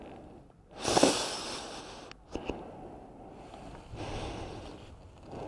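Skis sliding and turning through tracked-up snow: a loud swoosh of scraping, spraying snow about half a second in, then softer swishes with the next turns and a sharp click near the middle.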